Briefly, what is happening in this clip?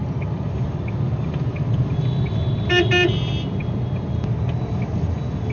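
Steady engine and road rumble heard from inside a car in city traffic.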